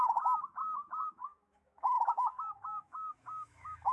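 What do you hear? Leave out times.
Zebra dove (perkutut) cooing.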